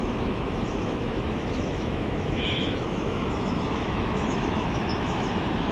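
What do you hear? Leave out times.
Steady faint outdoor background hiss.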